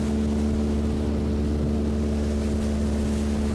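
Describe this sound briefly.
Engine of a Thai longtail speedboat running steadily under way, over a constant rushing noise.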